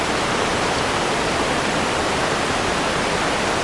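Steady, even background hiss with nothing else standing out.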